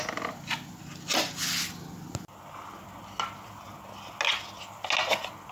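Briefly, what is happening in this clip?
The plastic casing of a TP-Link CPE220 outdoor wireless unit is handled and worked open with a tool, making scattered plastic clicks and knocks.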